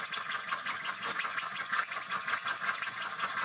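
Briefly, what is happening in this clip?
A Sieg C3 mini lathe runs steadily while a parting tool cuts into a 12L14 steel bar.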